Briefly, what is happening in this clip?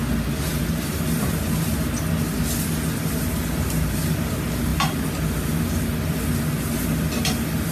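Dried daikon strips being stir-fried in a frying pan and tossed with metal tongs, with a few clicks of the tongs against the pan, over a steady low hum.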